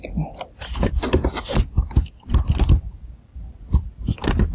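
Computer keyboard keystrokes and mouse clicks: a faint, irregular scatter of quick clicks while text is copied, pasted and selected.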